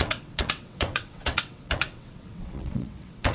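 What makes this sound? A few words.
knife chopping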